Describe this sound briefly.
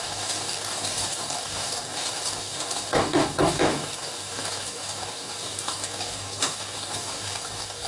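Schupfnudeln and vegetables frying in a pan, a steady faint sizzle and crackle.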